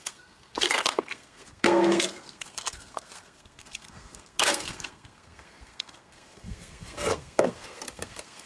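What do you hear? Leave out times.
Irregular clatter of scrap appliance parts being handled and dismantled by hand: plastic housings and metal pieces knocking together, with a few clinks.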